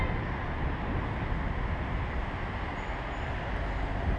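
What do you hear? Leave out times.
Road traffic noise with wind rumble on a moving bicycle's action-camera microphone, a steady noisy roar.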